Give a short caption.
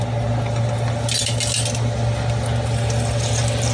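Corn tortilla frying in hot oil in a stainless steel skillet, a steady sizzle.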